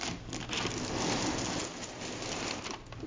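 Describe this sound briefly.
Irregular crinkling, crackling rustle of handling noise in quick uneven bursts.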